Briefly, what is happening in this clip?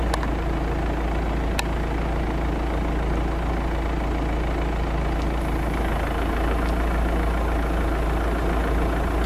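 A vehicle engine idling steadily with a low hum.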